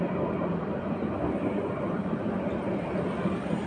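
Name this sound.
tram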